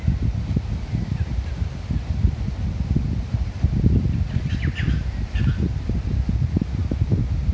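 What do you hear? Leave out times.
Uneven low rumble of wind buffeting the microphone outdoors.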